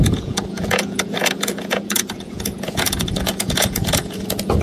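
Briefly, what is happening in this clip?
Quick, irregular metallic clicks and clinks of a tubing wrench being fitted and turned on the brake line nuts of a brake master cylinder, over a steady low hum.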